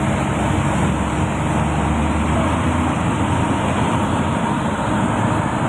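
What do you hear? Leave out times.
Steady engine hum and road rumble of a moving passenger vehicle, heard from inside its cabin.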